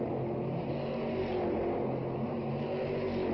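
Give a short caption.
Stock Car Brasil V8 race cars running at racing speed around the circuit.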